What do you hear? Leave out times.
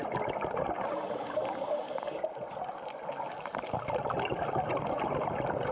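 A scuba diver's breathing through a regulator, heard underwater.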